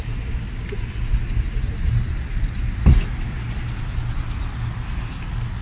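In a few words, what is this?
ambience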